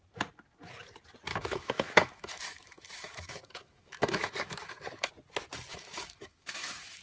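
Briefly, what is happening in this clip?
Unboxing handling noise: clear plastic wrapping and bags crinkling and a cardboard box being opened and rubbed, in irregular bursts with a few sharp taps.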